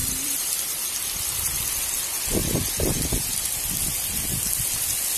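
Heavy rain falling steadily onto puddled water and mud. A few low rumbling thumps stand out a little over halfway through.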